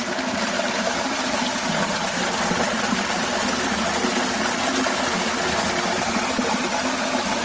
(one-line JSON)
{"title": "béal à Peypin d'Aigues - eau dans le béal", "date": "2017-07-19 11:30:00", "description": "l'eau s'écoule dans un béal qui traverse le village\nThe water flows in a béal which crosses the village", "latitude": "43.79", "longitude": "5.57", "altitude": "400", "timezone": "Europe/Paris"}